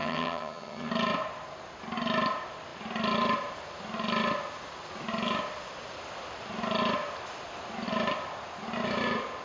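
Fallow deer buck giving its rutting groan: short, deep calls repeated about once a second, nine in all, with a slightly longer pause about five and a half seconds in.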